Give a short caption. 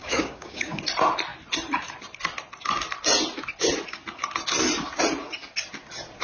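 Close-up eating sounds: noodles slurped from a bowl of noodle soup, with chewing, in short irregular bursts.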